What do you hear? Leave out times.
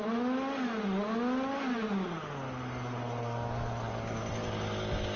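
Chung Yang 26cc two-stroke gas engine of a 1/5-scale RC car idling steadily.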